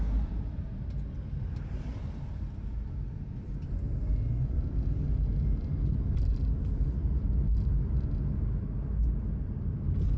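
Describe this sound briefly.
Steady low rumble of a car driving along a town road, heard from inside the car.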